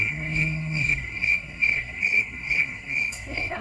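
Cricket chirping in an even, high-pitched pulse, about three chirps a second, stopping just before the end.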